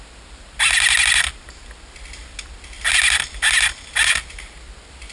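Airsoft rifle firing in bursts of rapid clicking shots: one longer burst about half a second in, then three short bursts in quick succession past the middle.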